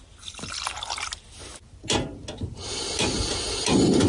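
Water poured into a saucepan, faintly at first. Then several sharp clicks at a two-burner propane stove, and about four seconds in a steady low rushing noise as the burner lights.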